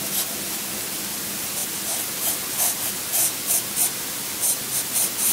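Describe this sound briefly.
Graphite pencil sketching on paper.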